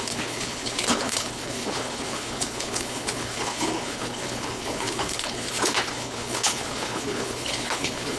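Kitchen scissors snipping and cracking through the shell of a cooked lobster: sharp, irregular clicks and crunches, several in quick succession about half a second in and single loud snaps around five and a half, six and a half and seven and a half seconds in.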